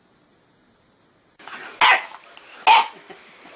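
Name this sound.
dog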